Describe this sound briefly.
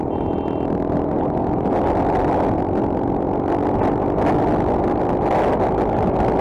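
Motorcycle engine running while accelerating along a highway, with wind noise on the microphone.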